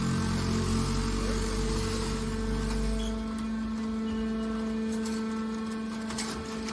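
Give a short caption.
Hydraulic scrap metal baler running. The hydraulic power unit gives a steady hum.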